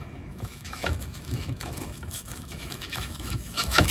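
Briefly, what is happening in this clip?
Electrical tape being peeled off the roll and wrapped around soldered wire splices.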